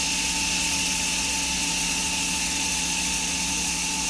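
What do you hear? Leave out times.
Grizzly G0704 CNC mill milling steel with a 1/4-inch four-flute solid carbide end mill at 2200 RPM: a steady high whine over a constant hiss from the mist coolant spray.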